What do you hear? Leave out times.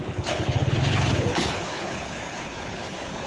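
Road traffic and vehicle engine noise heard while riding along a road, with wind on the microphone.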